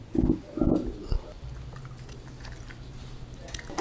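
Fingertips drumming on a wooden tabletop, about two or three taps a second, stopping about one and a half seconds in. Near the end a few sharp clicks start as a plastic straw is worked in a plastic cup lid.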